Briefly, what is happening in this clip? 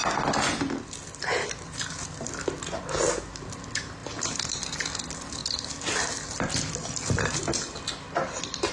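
Close-up eating sounds of braised beef bone marrow: irregular wet mouth smacks and clicks as the marrow is sucked and chewed from the bone, with a small metal spoon tapping and scraping against bone and plate. A faint steady hum runs underneath.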